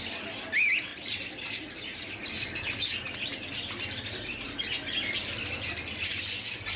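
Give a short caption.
A flock of caged budgerigars chattering without pause: a dense mix of short, high warbles and sharp chirps.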